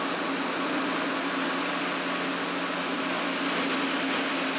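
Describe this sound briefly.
Steady roar of a powder coating booth's extraction fans with a constant hum, mixed with the hiss of air from an electrostatic powder spray gun as powder is sprayed onto steel parts.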